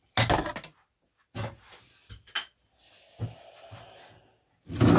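Things being handled and set down on a wooden board: a sharp knock about half a second in, a few lighter knocks and clicks, then a longer, louder stretch of scraping and rummaging near the end.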